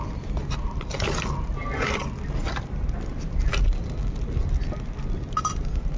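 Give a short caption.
Dry coconut husk, twigs and paper rustling and crackling as a wood fire is lit and fed in a clay mud stove.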